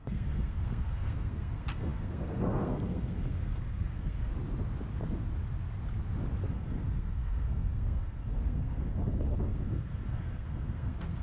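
Wind buffeting an action-camera microphone over open water, a steady low rumble that doesn't let up. A quick run of faint ticks comes in near the end.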